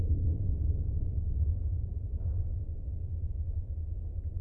Just another abandoned metallic watertower in my sound collection. Wind moves some element of stairs...